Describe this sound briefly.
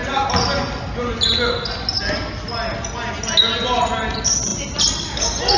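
Basketball being dribbled on a hardwood gym floor during play, with indistinct voices calling out and echoing in the gym.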